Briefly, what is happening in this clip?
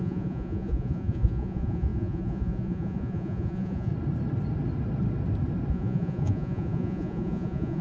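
Jet airliner's engines at takeoff power heard from inside the cabin: a steady, loud noise with several steady whining tones above it, as the plane rolls down the runway and lifts off.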